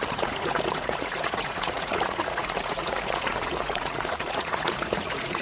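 Dense, steady crackling hiss, full of tiny clicks, that starts abruptly and cuts off suddenly after about six seconds.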